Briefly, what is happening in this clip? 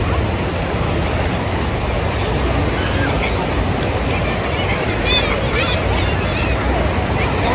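Outdoor beach ambience.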